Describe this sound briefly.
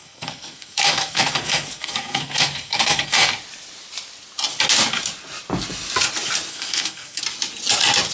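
Irregular small clicks and light metal taps from a Torx T15 screwdriver loosening the CPU heatsink screws inside a desktop PC case, coming in clusters with a couple of short pauses.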